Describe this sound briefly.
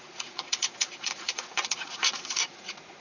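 Light clicks and clinks of a steel engineer's square and small walnut blocks being picked up, set down and butted together on a workbench, in irregular clusters, with short scratches of a pencil marking layout lines. A faint steady hum runs underneath.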